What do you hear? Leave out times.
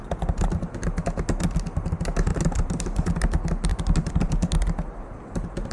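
Typing on a computer keyboard.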